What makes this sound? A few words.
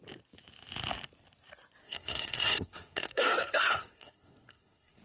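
cough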